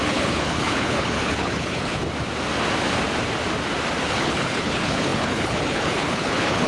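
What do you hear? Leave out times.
Langfoss waterfall rushing down its rock face, a loud, steady roar of falling water and spray.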